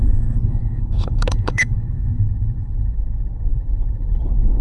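Steady low rumble of road and engine noise inside a moving car, as picked up by a dashcam, with a few sharp clicks about one and a half seconds in.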